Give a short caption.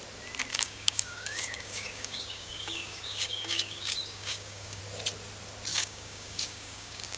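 Small clicks and taps of hands handling a battery and its wire contacts on a wooden table, with faint bird chirps in the background.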